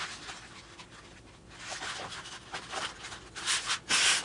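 Poster board strips rustling and scraping as they are handled and pressed onto the bow, with two louder rustles near the end.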